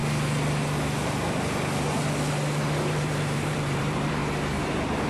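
Corn tortilla chip production line machinery running: a loud, steady mechanical din of motors and conveyors with a constant low hum underneath.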